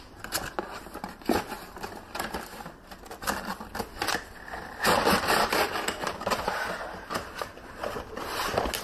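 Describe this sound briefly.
Cardboard toy packaging being handled and opened: scraping, rustling and tearing of cardboard and plastic, with many small clicks and taps.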